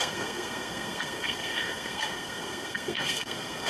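A quiet room with a few faint ticks, the first three about a second apart, and a sharper click about three seconds in.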